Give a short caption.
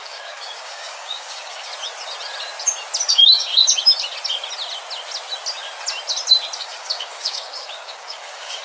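American goldfinch twittering.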